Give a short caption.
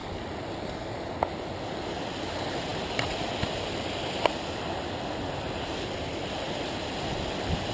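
Steady wind rush on an action camera's microphone during a bicycle ride, with tyre noise on pavement underneath.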